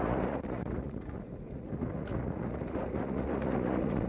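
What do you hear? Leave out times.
Hardtail mountain bike descending a dirt trail: tyres rolling and skidding over earth and dry leaves, with the chain and frame rattling and sharp knocks over bumps.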